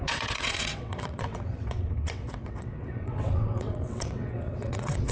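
A quick burst of rattling clicks lasting about half a second, then a few scattered clicks: small hard objects handled right at the phone's microphone.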